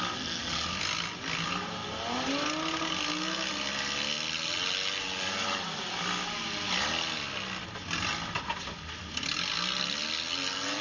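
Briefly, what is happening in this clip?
Demolition derby car's engine revving up and dropping back again and again as it drives and reverses, heard from inside the stripped cabin, with a few knocks from impacts.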